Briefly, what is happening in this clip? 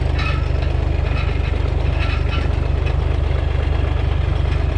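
Massey Ferguson 35 diesel tractor engine running steadily as the tractor drives along.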